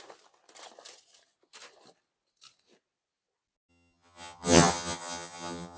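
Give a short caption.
Dry brush and branches being handled, crackling and rustling.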